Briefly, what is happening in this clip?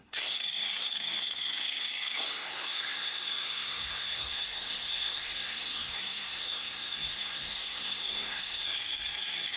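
A few light knocks.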